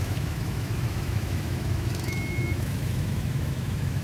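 Dense motorbike traffic passing close by: a steady low drone of many small engines. A short high beep sounds about two seconds in.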